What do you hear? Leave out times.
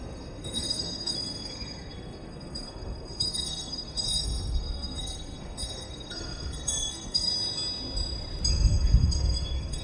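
Wind chimes ringing in irregular, overlapping high-pitched strikes that fade out.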